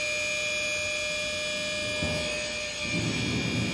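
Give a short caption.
The electric motor of a trailer's hydraulic dump pump runs steadily with a whine while raising the dump box.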